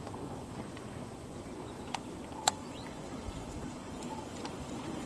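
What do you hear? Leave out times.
A group of mountain bikes riding on a dirt track: low tyre rumble and rattling.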